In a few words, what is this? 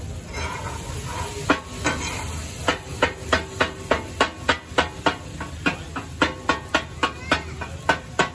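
spatula on griddle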